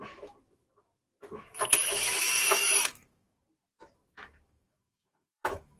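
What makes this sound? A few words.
cordless driver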